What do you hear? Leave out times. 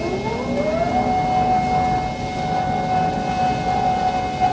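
Stepper motors of a 3D-printed Thor robot arm whining as the arm swings.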